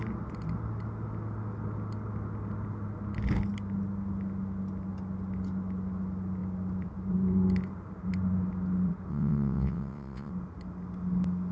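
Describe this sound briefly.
Car interior noise at highway speed: a steady low engine drone over road rumble, with a few faint knocks.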